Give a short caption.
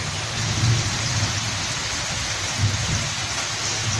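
Steady rain falling on trees and roofs, an even hiss throughout, with a few faint low thumps.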